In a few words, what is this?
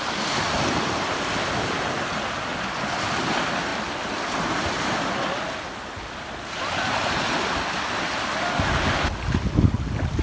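ocean waves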